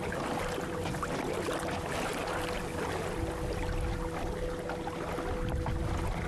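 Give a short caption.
Lake water lapping and splashing against a moving canoe's hull, with many small irregular splashes and a faint steady hum underneath.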